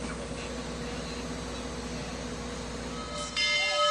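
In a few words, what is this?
locomotive bell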